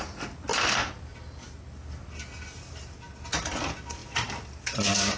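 Handling clatter of an IBM Model M keyboard's plastic barrel plate with its bolts as it is picked up and moved: a sharp clatter about half a second in, then several knocks and clatters near the end.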